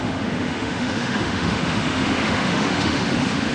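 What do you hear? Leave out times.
Old passenger coaches rolling slowly past on the rails as a steam locomotive pushes them back, wheels running over the rail joints.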